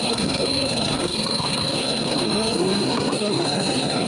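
16mm-scale garden-railway locomotive running along its track, heard from a camera riding on it: a steady mechanical running noise with a high, even whine and a few light clicks from the wheels on the rails.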